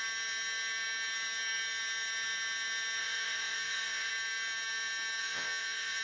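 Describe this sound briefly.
Steady, high-pitched electric buzz made of several tones.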